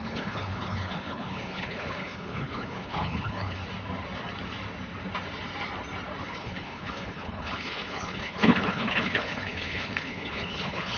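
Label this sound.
excavator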